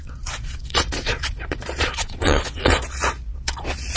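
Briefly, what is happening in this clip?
A person chewing a bite of burger with crisp lettuce close to the microphone: wet crunching and mouth clicks.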